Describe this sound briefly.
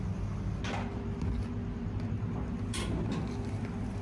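Scattered clicks and knocks of kitchen work, about seven in all, over a steady low hum.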